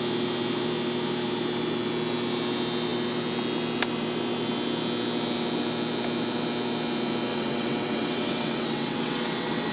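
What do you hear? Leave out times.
Steady electrical hum with a layer of hiss, unchanging throughout.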